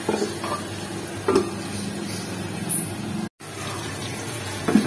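Tomato masala sizzling gently in oil in a karahi, with a few light knocks as an aluminium lid is set on the pan. The sound drops out completely for a moment a little over halfway through.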